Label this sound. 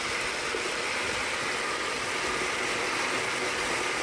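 frying meat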